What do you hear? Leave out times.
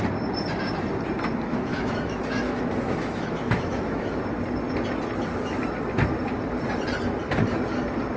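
A steady rumbling, clattering din, with about four dull thuds of heavy cement bags dropped onto a stack of sacks.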